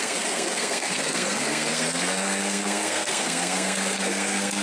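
Fast-flowing, muddy river rushing past and swirling around a man wading waist-deep through it; the river is running strong after a night of rain. A steady low hum comes in about one and a half seconds in, rising in pitch at first, breaking off briefly and then holding steady.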